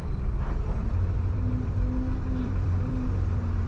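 Bus engine running steadily with road noise as the bus moves; the low engine hum grows stronger about a second in and holds.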